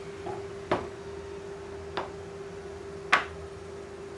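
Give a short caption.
Sharp knocks and clatter of plywood pieces being picked up and set down on a metal saw table, about half a dozen.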